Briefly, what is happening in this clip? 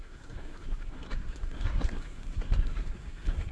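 Mountain bike descending rough, rocky singletrack: a constant run of irregular knocks and rattles as the bike and its suspension fork hit rocks and roots, over a heavy low rumble.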